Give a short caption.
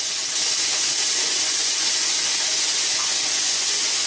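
Diced onions sizzling steadily in hot oil in a non-stick wok, just after being tipped in.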